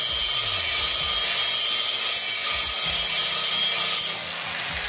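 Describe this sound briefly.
Electric angle grinder running with a steady high whine as it grinds the inside of a brake drum.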